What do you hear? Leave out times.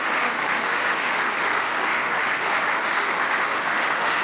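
Audience applauding steadily and without a break, a dense patter of many hands clapping.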